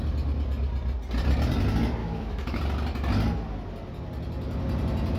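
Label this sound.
tractor engine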